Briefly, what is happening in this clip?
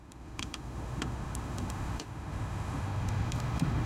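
Wood fire burning in a homemade mini-keg wood stove.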